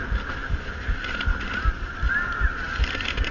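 Muffled background hubbub of a crowded hall with frequent soft, irregular knocks and bumps against the camera and table.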